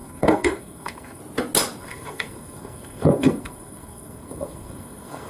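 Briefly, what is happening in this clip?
Several sharp hard-plastic clicks and knocks as the plastic housing of an anti-bark device is handled and its parts fitted together.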